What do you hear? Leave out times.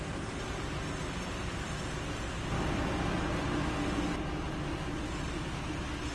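Steady, loud machinery drone of a ship's engine room.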